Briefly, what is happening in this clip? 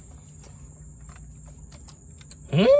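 Scattered light clicks and taps of hands working a new solid aftermarket shifter cable bushing onto its bracket in a car's engine bay, which turns out to be a tight fit. Crickets chirr steadily in the background.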